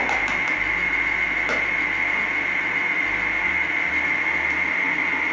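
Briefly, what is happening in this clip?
Bimby (Thermomix) food processor running steadily at speed 3, mixing shortcrust pastry dough, with a high steady whine.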